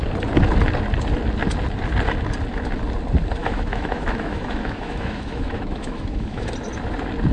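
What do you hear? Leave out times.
Mountain bike riding over a rough trail: a steady rumble with many small rattles and knocks.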